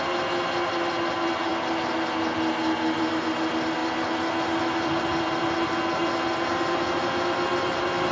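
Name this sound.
electric motorbike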